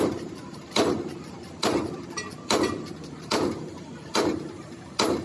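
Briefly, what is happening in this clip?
Hammer blows on a handled tool held against a steel truck frame rail.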